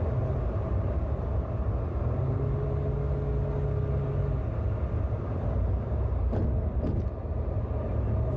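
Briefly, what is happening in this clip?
A car driving on the road: a steady rumble of engine and tyres, with a faint hum that comes and goes.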